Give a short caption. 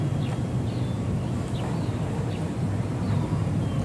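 Small birds chirping in short, repeated calls over a steady low hum, with a few sharp clicks.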